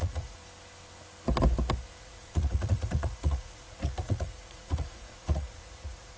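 Computer keyboard typing in short, irregular bursts of keystrokes with pauses between them, as a password is entered.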